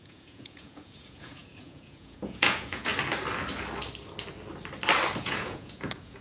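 Knocks and clatter on a hardwood floor as a Yorkshire terrier puppy chases a marble: the marble rolling and skittering and the puppy's paws scrambling, loudest in two spells about two and five seconds in.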